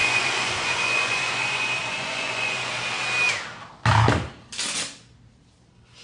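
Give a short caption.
Several short hisses from an aerosol spray can.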